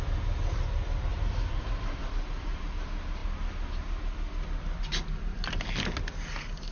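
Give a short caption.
Heavy low rumble of the microphone being carried.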